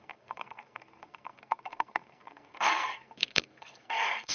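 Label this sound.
jigsaw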